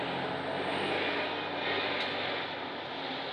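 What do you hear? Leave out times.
Road traffic: a single-decker bus and cars driving past with steady engine and tyre noise.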